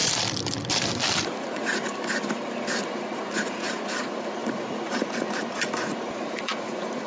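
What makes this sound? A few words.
plastic bag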